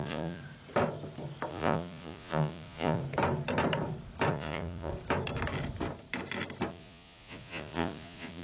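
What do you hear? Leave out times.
Boiled potatoes and carrots being mashed in a frying pan with the bottom of a glass jar.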